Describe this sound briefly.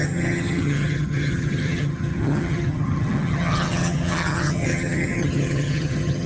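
Dirt bike engines running on a motocross track, their pitch wavering up and down as the riders work the throttle, over a constant low engine drone.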